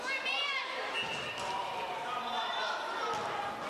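Indoor soccer game in a large echoing hall: players and spectators calling out, with one high shout about half a second in and the thuds of the ball being kicked on the turf.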